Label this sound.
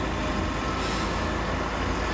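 diesel train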